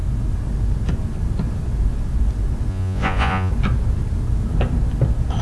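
Scattered sharp metallic clicks and clinks of a torque wrench, socket and metal diaphragm plates being worked and handled on a steel bench vise, a few at first and then a quick cluster about three seconds in, with one short ringing clink near the end. A low steady hum runs underneath.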